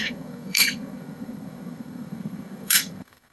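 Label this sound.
hand mixer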